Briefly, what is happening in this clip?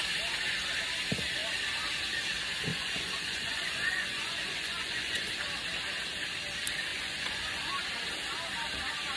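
Freshly harvested bush green beans snapped in pieces by hand: several crisp snaps at irregular intervals, the sound of firm, fresh pods. A steady hiss runs underneath.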